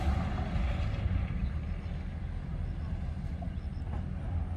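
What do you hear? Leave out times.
Distant Mitsubishi Pajero engine running steadily as the 4x4 crawls off-road through tea bushes, heard as a low rumble.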